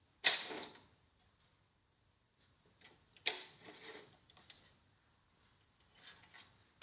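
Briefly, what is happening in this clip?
Rough, forceful handling of sandwich things on a table.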